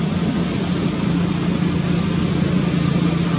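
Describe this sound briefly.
Steady high-pitched insect buzzing from crickets or similar insects, over a low steady hum such as a distant engine.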